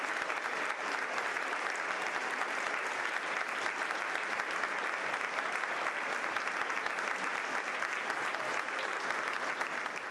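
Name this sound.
applause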